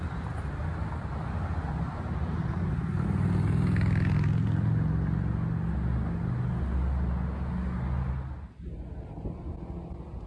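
Hand-held phone recording while inline skating on a paved path: wind rumbling unevenly on the microphone over a steady rolling noise of skate wheels and roadway traffic. The sound drops suddenly about a second before the end.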